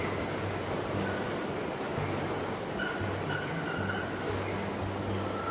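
New York elevated subway train running on the steel viaduct overhead: a loud, steady metal-on-metal rumble with high-pitched wheel squeal running over it. Further, lower squeals come in from about three seconds in.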